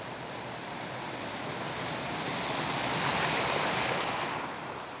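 A car driving through deep floodwater on a street, the rush and splash of water thrown up by its wheels growing louder as it comes close, loudest about three and a half seconds in, then fading as it passes.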